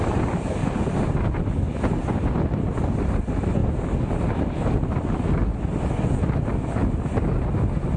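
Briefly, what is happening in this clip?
Wind buffeting a microphone held outside the window of a moving passenger train, over the steady running noise of the train on the rails.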